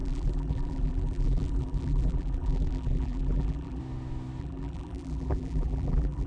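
Evinrude outboard motor running steadily at speed while towing, a constant low drone, mixed with the rush of the wake and wind buffeting the microphone.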